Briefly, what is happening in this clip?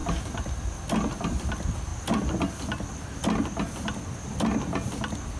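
1881–82 Rider two-cylinder hot air engine running slowly while warming up.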